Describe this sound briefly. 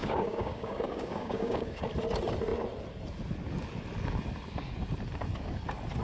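Mountain bike descending a rough dirt trail: wind rumbling on the bike-mounted camera's microphone, with tyre noise and frequent knocks and rattles as the bike hits roots and bumps.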